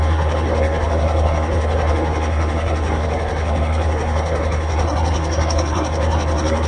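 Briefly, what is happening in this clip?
Puma 10 hp three-piston belt-driven air compressor, driven by a three-phase electric motor, running steadily under load as it pumps up its tank. It carries a deep even hum and a steady mid tone, with no change in speed.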